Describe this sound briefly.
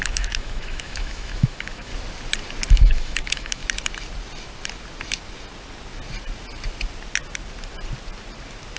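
Handling noise close to a body-worn camera: rustling and scattered clicks from heavy winter clothing and gloves, over a low rumble.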